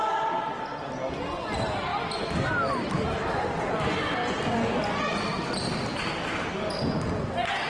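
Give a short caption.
Basketball game sounds in a gym: the ball bouncing on the court in repeated knocks, mixed with players' and spectators' voices echoing in the large hall.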